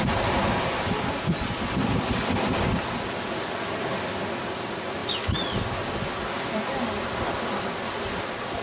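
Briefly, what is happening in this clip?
Wind gusting on the microphone in irregular low buffets, with leaves rustling and a steady outdoor hiss.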